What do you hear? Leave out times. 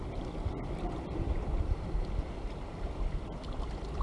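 Sea washing over a rocky shore as a steady noise.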